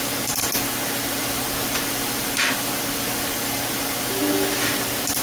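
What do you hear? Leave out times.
Computer mouse clicks.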